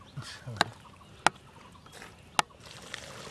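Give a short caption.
Bare hands digging into soft, wet pond mud, squelching, with four sharp wet smacks.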